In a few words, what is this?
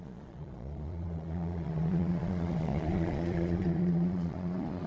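car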